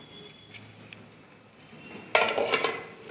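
Kitchen utensils clinking against a steel plate during ingredient handling: quiet for a few seconds, then a short clatter about two seconds in and a small knock near the end.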